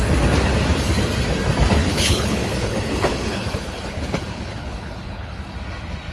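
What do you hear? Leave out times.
Freight train tank cars rolling past, steel wheels rumbling on the rails with a few sharp clicks.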